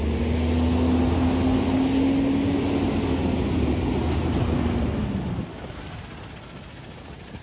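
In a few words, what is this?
garbage truck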